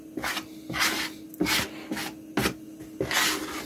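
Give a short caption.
Plastic glue spreader scraping back and forth over a fibreboard panel, spreading wood glue in quick, irregular repeated strokes.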